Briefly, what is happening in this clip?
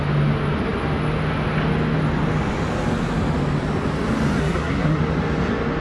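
Steady traffic noise with a low, even engine hum.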